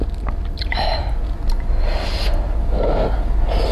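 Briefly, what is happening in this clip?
Close-miked eating of noodles: slurping and wet chewing.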